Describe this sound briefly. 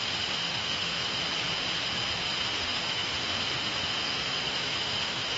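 Steady loud rush of wind and road noise on a microphone mounted on a moving Kawasaki ZR-7S motorcycle, with a constant high whine over it. No change in engine pitch stands out through the curves.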